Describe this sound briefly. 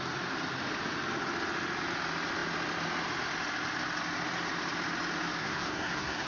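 Diesel engines of a farm tractor and the towed vibrating roller's own onboard engine running steadily together as the roller is pulled along.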